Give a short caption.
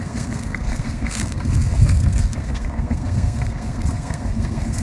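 An engine running steadily.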